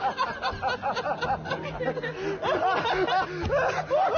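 A man laughing hard: a rapid run of repeated laughing bursts, growing louder about halfway through.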